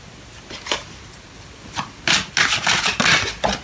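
Tarot cards being shuffled and handled: a single flick about a second in, then a quick run of papery snaps and rustles over the last two seconds, loudest about three seconds in.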